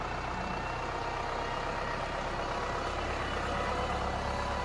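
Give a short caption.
Same Argon 80 tractor's diesel engine running under way.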